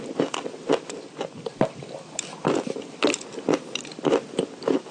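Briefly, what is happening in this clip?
Close-up crunching and chewing of chalk: an irregular, dense run of sharp crisp bites and cracks over steady chewing.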